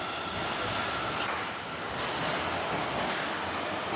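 Guangzhou Metro Line 3 train pulling out of the station behind the platform screen doors: a steady, loud rushing rumble of wheels and air.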